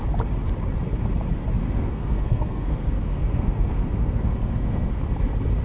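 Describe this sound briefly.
Steady, deep underwater rumble ambience, with a few faint scattered ticks.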